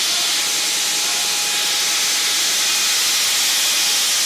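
Diamond core drilling rig running with a steady, loud hiss-like noise that does not let up.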